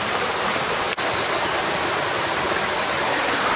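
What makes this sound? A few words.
stream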